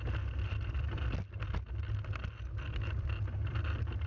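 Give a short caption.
Soapbox cart rolling fast over asphalt: a loud, steady low rumble of the hard wheels and rattling body, with a few sharp knocks from bumps.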